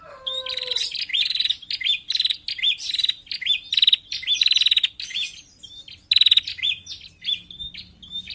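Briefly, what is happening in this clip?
Caged female red-headed prenjak giving its call, rapid bouts of sharp, high chirps.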